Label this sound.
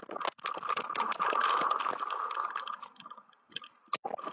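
hail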